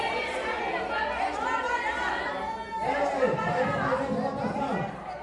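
Several people talking at once in a large hall, with no single clear speaker.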